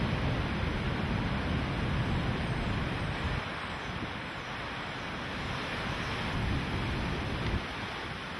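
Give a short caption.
Hurricane-force wind and driving rain: a loud, steady rush.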